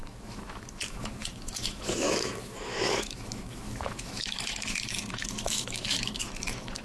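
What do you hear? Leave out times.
Boiled half-incubated eggs (huozhuzi) being peeled by hand: a dense run of small crackles and ticks as the shell is broken and picked off, mixed with close biting and chewing.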